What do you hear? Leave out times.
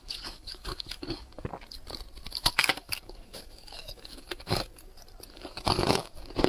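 Close-miked crunching and chewing of carbonated ice cubes: a dense, continuous run of sharp cracks and crackles as the ice is bitten and ground between the teeth.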